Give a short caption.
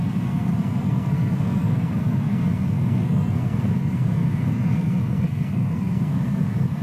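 Steady low rumble without a break.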